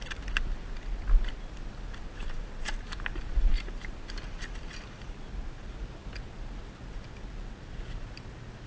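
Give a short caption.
Handling noise of a fishing rod, line and a small fish just caught on a jig: scattered clicks and rustles.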